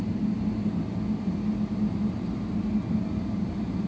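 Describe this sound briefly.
Jet airliner's engines running while it taxis, heard inside the passenger cabin as a steady low drone.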